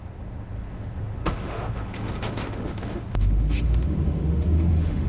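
A snow brush sweeping and scraping snow off a car windshield, heard from inside the car in a few scratchy strokes from about a second in. About three seconds in it gives way to the steady low rumble of the car driving, heard from the cabin.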